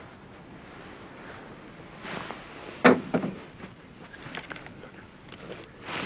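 A single sharp knock about three seconds in, close and loud, with a short rattling tail, after some faint handling rustle.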